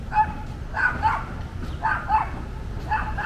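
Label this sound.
dog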